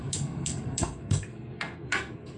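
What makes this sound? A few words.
stove igniter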